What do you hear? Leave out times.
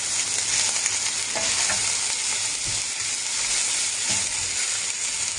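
Stir-fried vegetables sizzling steadily in oil in a pan as they are mixed with spices, with a few light clicks of the spoon against the pan.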